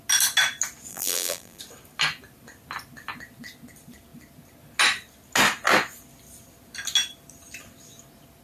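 Tableware clinking and knocking on a glass-topped table: a spoon tapping against bowls, a few small clicks, and two louder knocks about five and a half seconds in as the green glass soju bottle and shot glass are handled and set down.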